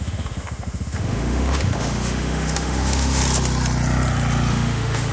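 Small motor scooter engine idling with an even pulse, then opening up and running loud as the scooter pulls away from about a second in. There is a sharp click about one and a half seconds in.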